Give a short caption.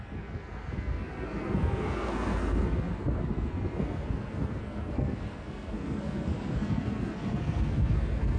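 Steady outdoor rumble of road traffic and construction-site machinery, with wind buffeting the phone's microphone.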